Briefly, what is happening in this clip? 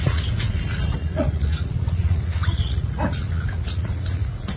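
Gray langurs feeding at close range: scattered short animal sounds and clicks over a steady low rumble.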